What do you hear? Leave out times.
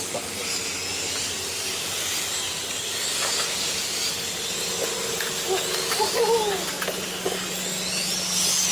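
High-pitched whine of several 1/8-scale RC motorcycles' electric motors, the pitch repeatedly rising and falling as the bikes accelerate and brake through the corners.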